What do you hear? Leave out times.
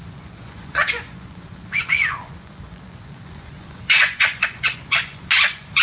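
Male Eclectus parrot chattering under a water shower.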